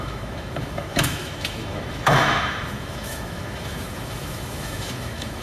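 Knocks and a clank of metal work in a car's engine bay while an engine hung on a shop crane chain is guided into place: small knocks about half a second and a second in, then a loud clank with a brief ring about two seconds in.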